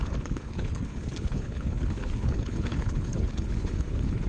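Orbea Laufey hardtail mountain bike riding over a rocky dirt trail: steady tyre rumble and wind buffeting the microphone, with frequent small clicks and rattles as the bike runs over stones.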